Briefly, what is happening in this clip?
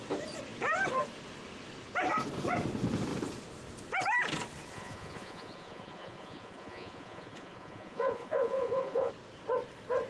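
Dog barking excitedly during an agility run.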